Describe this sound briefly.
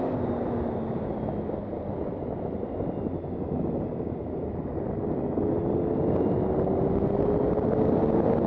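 Triumph Sprint ST 1050's three-cylinder engine running at road speed under heavy wind rush on the microphone, its pitch gliding up and down.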